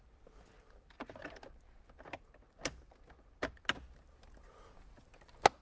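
Plastic dash side trim panels of a Toyota 4Runner being handled and pressed into place, with a scatter of sharp clicks and knocks as the clips seat; the loudest knocks come about three and four seconds in.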